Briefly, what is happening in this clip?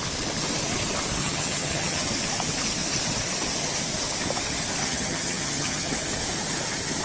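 Monsoon-fed waterfall rushing steadily over a rock ledge, heard from right at its brink.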